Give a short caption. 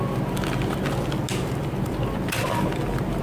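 Light clicks and rustling from hands handling a stapled strip of folded fabric petals.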